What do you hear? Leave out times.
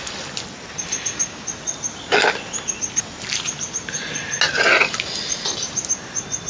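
Small birds chirping, with quick runs of short high-pitched notes repeating again and again.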